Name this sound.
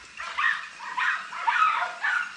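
dog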